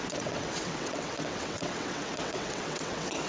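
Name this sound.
soldering work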